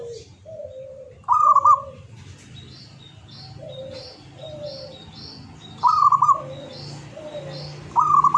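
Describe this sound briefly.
Zebra dove (perkutut) cooing.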